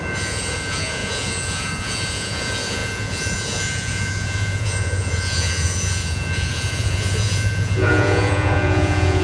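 A passenger train rolling slowly past with a steady high wheel squeal. About eight seconds in, a diesel locomotive's horn starts a long chord over a low engine rumble that keeps growing louder.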